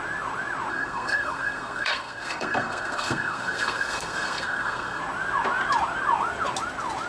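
A steady run of high, squeaky chirps, three or four a second, while a small engine is lowered by hand into a go-kart's steel frame. A sharp metal knock comes about one and a half seconds in, and two lighter clunks near the end as the engine is set down.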